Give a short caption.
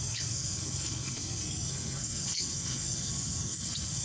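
Infant macaque stuck under a rock giving short, high squealing cries of distress in small clusters with long pauses between, over a steady high hiss.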